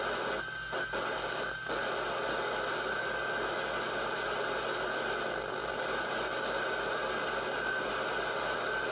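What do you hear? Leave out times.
Lowe TX40 UK FM CB radio's speaker hissing with receiver static from the aerial.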